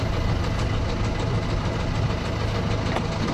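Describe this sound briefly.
Small fishing boat's engine idling steadily, a low even hum.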